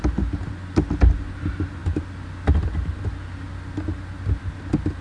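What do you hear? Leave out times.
Computer keyboard typing: irregular key clicks over a low hum.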